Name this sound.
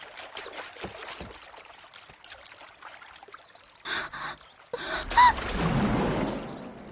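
waterfall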